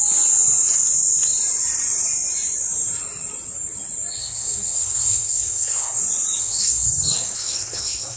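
Steady, high-pitched drone of insects in summer vegetation, with a few short bird chirps and a couple of sharp clicks near the end.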